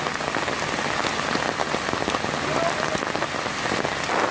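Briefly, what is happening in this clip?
Torrential rain pouring onto flooded pavement and standing water, a downpour of close to two inches an hour, making a dense, steady hiss.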